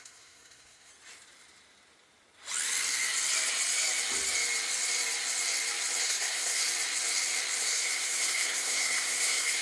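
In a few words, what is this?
RC car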